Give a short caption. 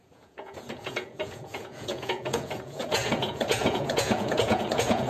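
A click as the top of a toy model diesel engine is pressed.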